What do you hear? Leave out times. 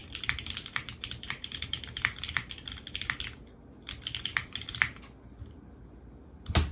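Fast continuous typing on a SINGAKBD Kohaku R2 custom mechanical keyboard: lubed and filmed Cherry MX Black linear switches on an aluminium leaf-spring plate with a soldered PCB, GMK keycaps and no foam.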